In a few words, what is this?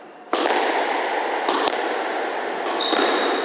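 squash game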